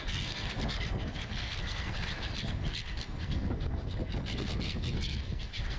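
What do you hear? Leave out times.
A flock of black-headed gulls squealing and calling as they flap around close by.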